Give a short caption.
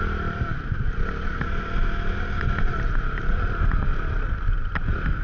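Motorcycle engine running as it is ridden slowly over rough sand and dirt, the revs rising and falling with the throttle. Wind rushes over the helmet-mounted camera, and sharp knocks come from the bike jolting over the bumps.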